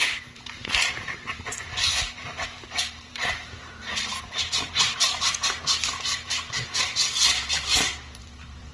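Dog licking a plastic food tray clean: quick, wet tongue strokes several times a second, stopping about eight seconds in.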